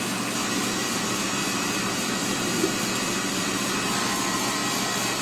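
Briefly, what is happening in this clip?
Steady machine hum of a kitchen, with a few light clicks and knocks.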